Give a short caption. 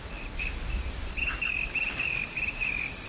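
Outback insects.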